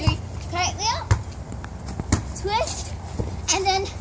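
Young girls' voices calling out in short, high, gliding calls while they play. Three short thumps fall about a third of a second, a second and a quarter, and two and a quarter seconds in.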